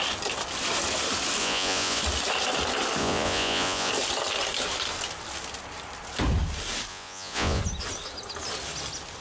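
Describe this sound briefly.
Ice cubes poured from plastic bags into two hard-sided coolers, clattering and rattling onto plastic water bottles and the coolers' liners in long pours broken by short pauses.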